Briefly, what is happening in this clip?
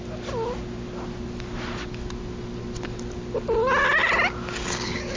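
Domestic cat in heat yowling, the calling of a female in estrus.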